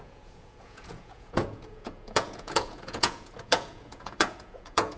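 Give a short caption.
BO-105 helicopter engine cowling being closed and its latches fastened: light handling noise.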